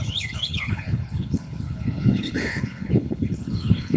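Gusting wind buffeting the microphone in a rough, uneven low rumble, with a quick run of short, chirping bird calls in the first second and a single harsher call about two and a half seconds in.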